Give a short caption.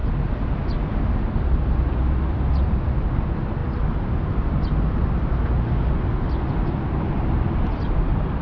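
Steady outdoor background noise, a constant low rush.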